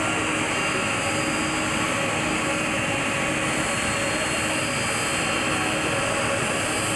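Jet engines of an Airbus A310-300 airliner on its landing roll, a steady, unchanging noise with a few faint steady tones in it.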